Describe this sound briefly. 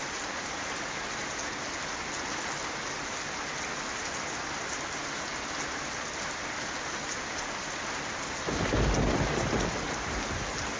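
Steady rain falling.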